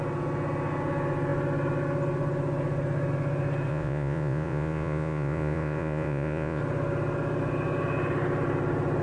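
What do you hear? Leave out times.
Engine of a distant approaching diesel train, a steady pitched hum that grows slowly louder as it draws nearer.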